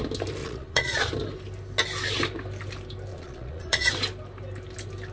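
A metal wok spatula scraping and stirring chicken wings around a metal wok, four scraping strokes over about four seconds, over a steady low hum.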